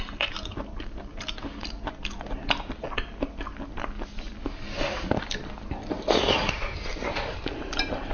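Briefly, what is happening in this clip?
Close-miked eating of whole prawns in chili oil: shells being peeled and cracked, lips sucking the meat from the shells, and wet chewing, in a dense run of irregular small clicks and smacks.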